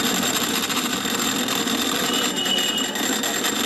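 Cotton candy machine running, its spinner head turning in the steel bowl with a steady, rapid mechanical whir while pink sugar floss is spun.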